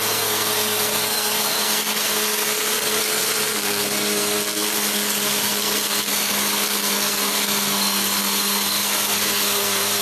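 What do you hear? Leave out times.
Bagless upright vacuum cleaner running steadily over carpet.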